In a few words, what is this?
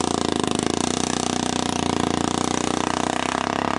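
ATV engine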